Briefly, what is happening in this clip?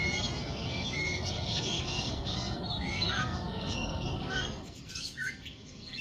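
Wild birds chirping and calling.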